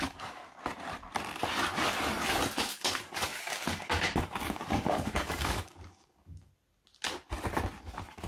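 Packaging being handled: a cardboard box opened and plastic bags and the wrapped canvas rustling and crinkling, with a near-silent pause about five and a half seconds in before a few more rustles.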